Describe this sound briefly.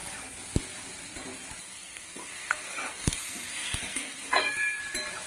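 Spiced vegetable pieces (potato, aubergine, flat beans, chilli, tomato) sizzling in a metal kadai as a metal spatula stirs them, with a steady frying hiss and a few sharp clicks of the spatula knocking against the pan.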